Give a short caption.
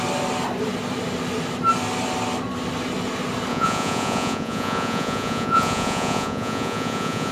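Wide-format sublimation inkjet printer printing transfer paper: a steady mechanical hum as the print head carriage works.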